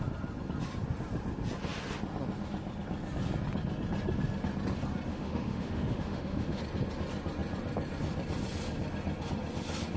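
Fishing boat's engine running steadily, a constant low rumble, with a few faint knocks on top.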